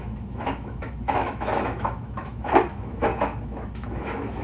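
Kitchen cupboard and containers being handled: a series of knocks and clatters, the loudest close to three seconds in, over a steady low hum.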